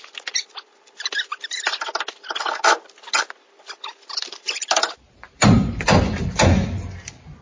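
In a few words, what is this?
angle grinder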